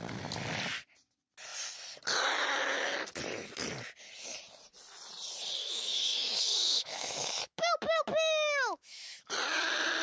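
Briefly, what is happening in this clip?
A child's voice making monster roars and growls in short, abrupt bursts.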